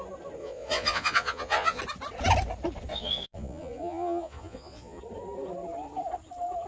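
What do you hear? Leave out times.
A flock of free-range chickens, Buff Orpingtons among them, clucking on and off.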